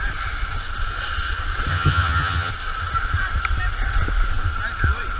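Wind rumbling on the microphone of a camera carried by a skier on the way down the slope, with short low thumps from the skis running over the snow. A thin, wavering whine sits above it.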